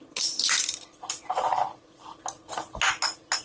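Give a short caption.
Glass spice jars with plastic lids and small steel shakers being picked up and set down on a kitchen counter: a long run of irregular clinks, knocks and clatters.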